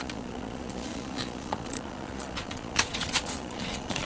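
Soft, scattered clicks and rustles of hands working dry potting soil and a black plastic nursery pot, as the pot is lifted off the root ball.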